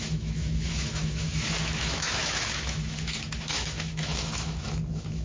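Sheets of paper rustling and crinkling as they are handled and spread out, loudest around the middle, over a steady low hum.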